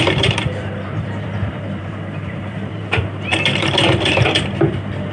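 DEEPA sewing machine stitching in two short runs of about a second each, a fast clatter of needle strokes.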